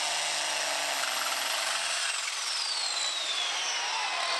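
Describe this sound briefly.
International Harvester 1066 farm-stock pulling tractor's turbocharged six-cylinder diesel running flat out under the load of the weight sled, with a high turbo whine over the engine.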